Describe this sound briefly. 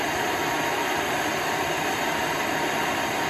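Gas torch burning steadily, its flame giving a continuous, even hiss at constant strength.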